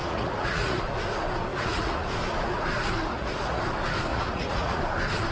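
John Deere 6155R tractor's six-cylinder diesel engine running steadily under load, heard from inside the cab, with the C440R round baler working behind it and a light repeating clatter.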